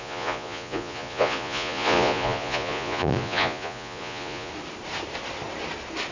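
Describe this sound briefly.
Someone taking off and hanging up a heavy canvas work jacket.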